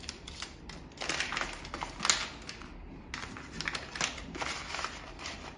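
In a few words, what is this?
gum packet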